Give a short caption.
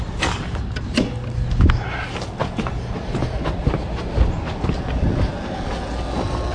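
Clicks and knocks of test leads and a clamp meter being handled at an outdoor electrical disconnect box, over a low steady hum.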